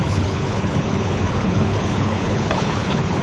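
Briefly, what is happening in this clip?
Steady low background drone with hiss, unchanging throughout.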